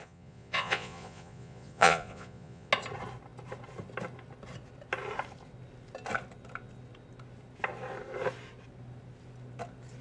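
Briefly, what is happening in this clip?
Chef's knife chopping an onion on a wooden cutting board: irregular sharp knocks of the blade on the board, with a few scraping sounds. A faint steady hum underneath.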